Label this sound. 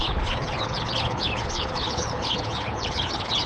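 house sparrow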